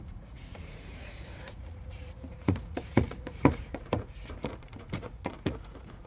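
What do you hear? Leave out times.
Plastic squeegee and hard-card contour tool working window film onto the wet glass of a 1996 Ford Mustang's frameless door window and prying at its rubber gasket.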